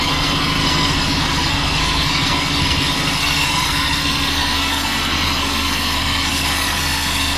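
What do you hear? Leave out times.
36-inch band sawmill running steadily while sawing teak logs: a continuous low machine hum with a steady whine and the hiss of the blade in the wood.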